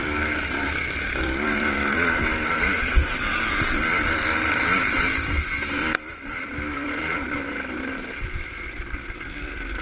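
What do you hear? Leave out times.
Two-stroke ČZ motocross bike racing, heard from on board: the engine revs up and down through the gears.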